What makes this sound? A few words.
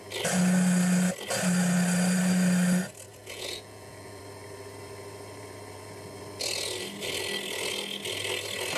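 core drill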